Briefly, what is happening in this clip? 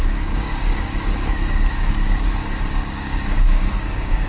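Can-Am ATV engine running on a rough dirt trail, its pitch rising and falling with the throttle.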